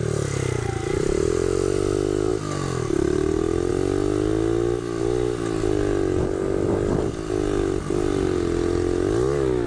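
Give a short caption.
Honda Monkey minibike fitted with a 72cc single-cylinder four-stroke engine being ridden, its engine note rising and falling again and again as the throttle is opened and eased.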